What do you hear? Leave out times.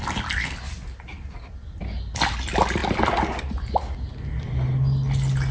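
Distilled water pouring from a plastic gallon jug through a plastic funnel into a lead-acid battery cell, heard as a faint trickle with drips and splashes. The cell is being topped up because its water had fallen to the top of the plates.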